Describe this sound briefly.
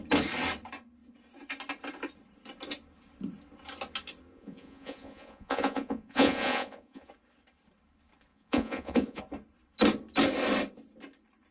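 DeWalt cordless driver with a socket extension running in about six short bursts, spinning out the 10 mm bolts that hold the fuel tank access cover to the car's floor pan.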